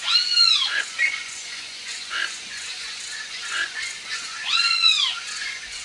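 Two harsh bird calls about four seconds apart, each rising and then falling in pitch over about half a second, over faint chirping of other birds.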